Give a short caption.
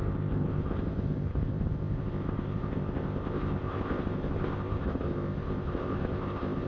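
Motorcycle cruising at highway speed: a steady engine and road drone with wind rushing over the microphone, and a steady high whine riding over it.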